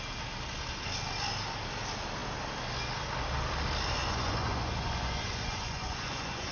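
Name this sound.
traffic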